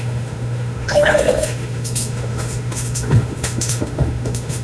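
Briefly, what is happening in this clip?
Orange Gatorade poured from a plastic bottle into a glass.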